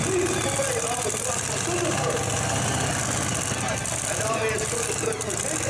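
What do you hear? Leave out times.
A large engine idling with a steady low rumble, with voices talking over it.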